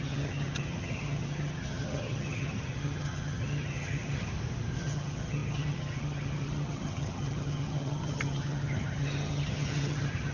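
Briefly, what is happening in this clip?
Outdoor forest background dominated by a steady, unbroken high-pitched insect drone, over a low rumble, with a few faint clicks scattered through it.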